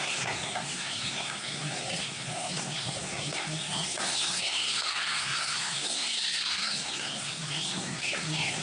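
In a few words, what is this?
frying fish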